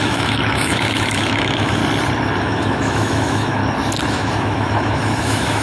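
Diesel locomotive of a freight train approaching from a distance: a steady low engine drone with faint open-air noise.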